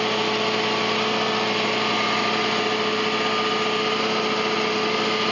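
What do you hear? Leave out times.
Truck-mount carpet cleaning machine running steadily, its Honda IGX700 twin-cylinder engine driving the unit. A constant hum with a whine above it sits over a loud, even rushing noise that does not change.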